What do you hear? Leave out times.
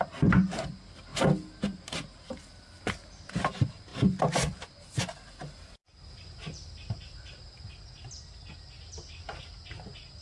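Hard blows of a tool striking bamboo, in two runs of about ten strikes each.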